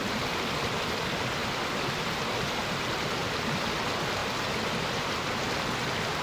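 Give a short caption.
Steady rush of a low, wide spring-fed waterfall, with groundwater pouring out through gaps in a mossy rock face.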